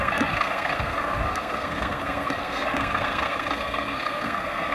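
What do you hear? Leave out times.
Baldwin diesel locomotives of the Trona Railway running past with a train of hopper cars, a loud steady engine roar with uneven low rumbling.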